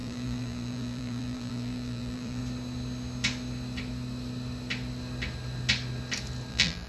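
Stepper motors of a large home-built 3D printer driving its gantry slowly during a homing move: a steady low hum, with a scattered run of sharp ticks from about three seconds in. Near the end a short rising tone sounds, then the hum cuts off and a different, higher steady whir takes over.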